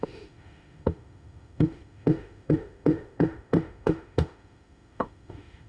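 Small hatchet chopping a piece of firewood into kindling: about a dozen sharp woody knocks, with a quick run of eight blows in the middle at roughly three a second.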